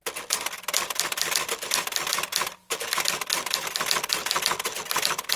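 Typewriter keys clacking in a quick run of keystrokes, about five a second, with a brief pause just under three seconds in, as for a new line.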